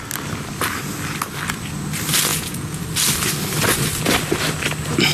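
Footsteps crunching over dry leaf litter, twigs and rock at a walking pace, about seven steps.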